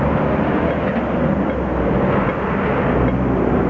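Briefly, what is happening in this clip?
City traffic running through a junction, with car and truck engines passing, over a faint steady ticking from a Hong Kong audible pedestrian crossing signal, the clicking device that guides visually impaired people across.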